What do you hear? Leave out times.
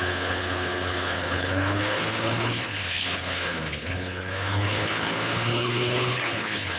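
Backpack petrol brush cutter running as it cuts tall grass.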